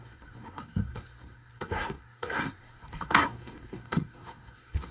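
Hands handling a cardboard trading-card box: a run of scrapes, rubs and light knocks as it is slid and lifted on the table.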